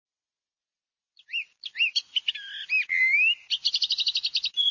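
High-pitched whistled chirps and swooping pitch glides, starting about one and a half seconds in, then a fast warbling trill and a held whistle note near the end.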